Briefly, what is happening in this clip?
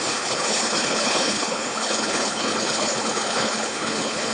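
Steady jet engine and airflow noise inside a large jet's cockpit on approach, with thin high whines running through it that glide slightly lower in pitch a couple of times.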